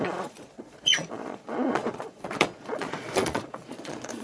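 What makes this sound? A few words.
caravan pop-top roof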